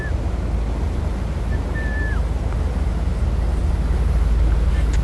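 A bird calling: short whistled notes, each held level and then dropping at the end, repeated several times over a faint outdoor background. A single sharp click sounds about four and a half seconds in.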